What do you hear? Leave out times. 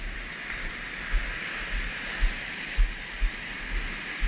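Ocean surf breaking and washing up the beach in a steady hiss, with wind buffeting the microphone in irregular low thumps.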